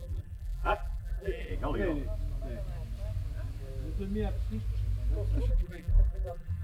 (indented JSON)
{
  "date": "2011-08-10 00:08:00",
  "description": "At a house on the opposite street side of the church. A group of uniformed man ringing the bell at the house and talk to the owner. Motorbikes pass by and the church bells start to ring.\nSchlindermanderscheid, Haaptstrooss\nBei einem Haus gegenüber der Kirche. Eine Gruppe von uniformierten Männern betätigt die Klingel an der Tür und spricht mit dem Besitzer. Motorräder fahren vorbei und die Kirchenglocke beginnt zu läuten.\nSchlindermanderscheid, Haaptstrooss\nDans la rue, près d’une maison de l’autre côté de l’église. Un groupe d’hommes en uniforme appuie sur la sonnette et discute avec le propriétaire. Des motards passent et les cloches de l’église commencent à sonner.",
  "latitude": "49.93",
  "longitude": "6.06",
  "altitude": "389",
  "timezone": "Europe/Luxembourg"
}